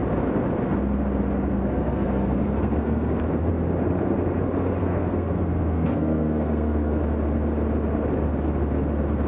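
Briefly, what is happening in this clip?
A light aircraft's engine and propeller running in a steady drone, its pitch stepping up and down as power is changed.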